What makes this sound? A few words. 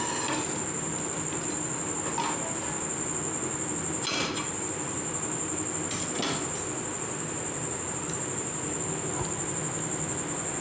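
spatula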